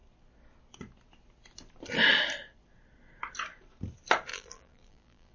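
Plastic action-figure parts handled and pressed together by hand as a heat-softened socket is pushed onto the shoulder joint: scattered small plastic clicks and creaks, a brief scuffing noise about two seconds in, and a sharper click about four seconds in.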